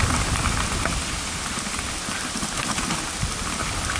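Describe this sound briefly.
Mountain bike rolling fast downhill on a loose gravel track: tyres crunching over stones, with scattered sharp clicks and rattles from the bike.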